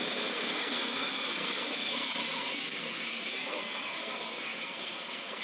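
A steady rush of passing road traffic that is loudest near the start and slowly fades away.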